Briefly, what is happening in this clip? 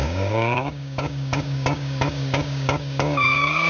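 Tuned MK7 Volkswagen GTI's turbocharged 2.0-litre four-cylinder revving through its custom aftermarket exhaust.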